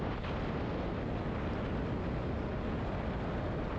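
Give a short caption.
KTM Duke 200's single-cylinder engine running at steady road speed under heavy wind rush on the camera microphone.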